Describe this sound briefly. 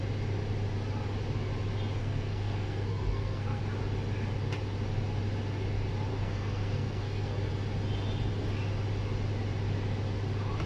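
A steady low hum with an even hiss over it, from running equipment.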